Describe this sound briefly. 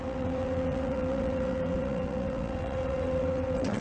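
Pak-Mor rear-loader packer cycling, its PTO-driven hydraulics powered by the truck's International DT466E inline-six diesel running at raised speed.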